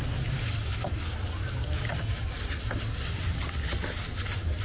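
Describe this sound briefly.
Hands working land snails in a plastic bowl of water, pulling the flesh from the shells: scattered small clicks and wet handling noises.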